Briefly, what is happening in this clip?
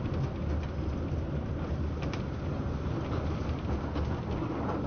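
Tram running along the track, heard from inside the passenger cabin: a steady rumble of steel wheels on rails, with occasional clacks and knocks from the track.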